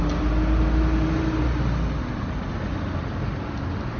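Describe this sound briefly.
City street traffic running steadily with a low rumble.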